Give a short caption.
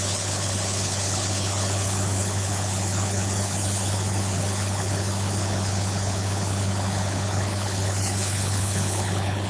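Borewell drilling rig and its air compressor running flat out: a steady deep engine drone under the hiss of compressed air blasting water and slurry up out of the bore hole.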